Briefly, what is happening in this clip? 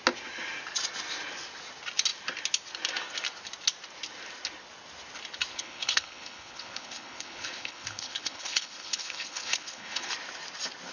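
Gloved hands working at a car's transfer case drain: faint rustling and scattered small clicks and taps.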